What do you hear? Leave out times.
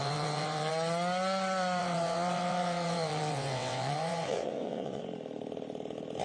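Two-stroke chainsaw cutting into a palm trunk at high revs, its pitch sagging and recovering again and again as the chain bogs in the wood.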